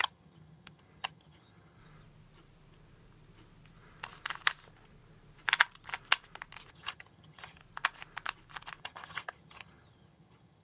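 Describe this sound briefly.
Plastic 2x2 Rubik's cube being turned rapidly by hand during a solve: quick runs of sharp clicks and clacks as the layers snap round. There are two spells of turning.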